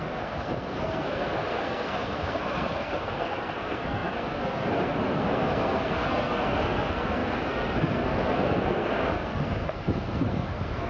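Sea waves breaking and washing around shoreline rocks, with wind on the microphone: a steady rushing noise.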